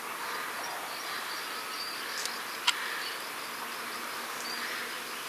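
Insects buzzing and chirring steadily, with one short click about two and a half seconds in.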